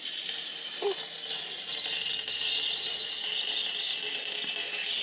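CO2 cartridge inflator hissing steadily as it refills a punctured tubeless mountain-bike tyre through its valve, with a short knock about a second in.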